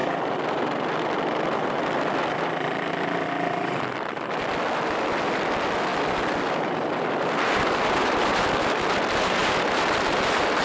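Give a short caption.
Chevrolet Nova SS engine running and accelerating away.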